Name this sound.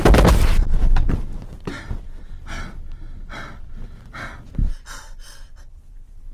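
breathing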